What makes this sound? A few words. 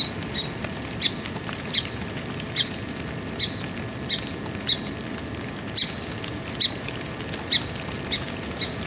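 bird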